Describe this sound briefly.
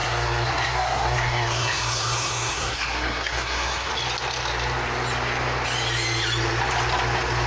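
Diesel engines of mini excavators running steadily under load while broken masonry is scooped and dumped, with cracking and clattering rubble and a few short high squeals of the buckets on concrete.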